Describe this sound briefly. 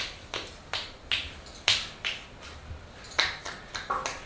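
Percussive massage strokes.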